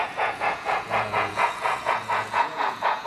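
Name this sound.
model steam locomotive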